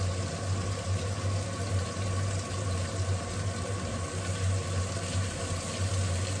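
Steady low motor hum, unbroken, with a faint hiss above it.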